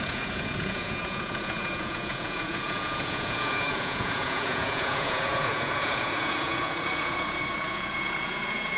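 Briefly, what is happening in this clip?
Air ambulance helicopter climbing away after take-off, its rotor and engine running steadily with a thin high whine.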